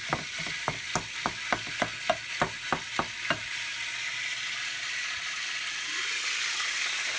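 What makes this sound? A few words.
wooden spoon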